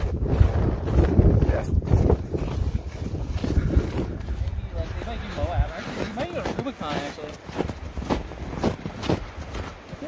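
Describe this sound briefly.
Footsteps crunching on packed snow as people hike down a trail, an irregular run of steps, with indistinct talking in between.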